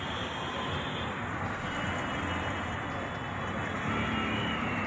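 Steady din of road traffic and vehicle engines, auto-rickshaws among them, with no single sound standing out.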